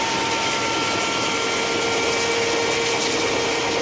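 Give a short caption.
Steam-powered sawmill running, its circular saw blade cutting through a log: a steady, loud mechanical din with a sustained whine from the blade.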